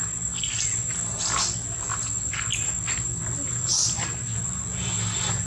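Baby long-tailed macaques giving a few brief high-pitched squeaks, the loudest about three and a half seconds in, over a steady high whine in the background.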